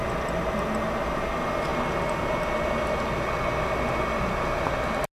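Steady background hiss and hum, even throughout, that cuts off abruptly to dead silence about four and a half seconds in, like an edit in the recording.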